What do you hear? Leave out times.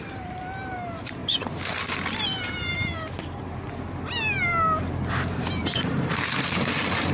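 Young stray kittens meowing over and over, each meow a high call that falls in pitch.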